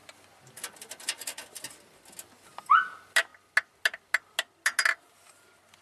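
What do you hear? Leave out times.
Irregular sharp metallic clicks and rattles from parts being worked by hand inside the open crankcase of a Trabant 601 two-stroke twin.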